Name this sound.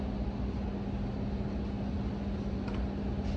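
hum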